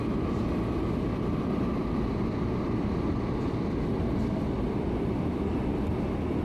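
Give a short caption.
Seoul Subway Line 8 train running through a tunnel, heard from inside the passenger car: a steady, loud low rumble of wheels and running gear, with a faint steady tone riding over it.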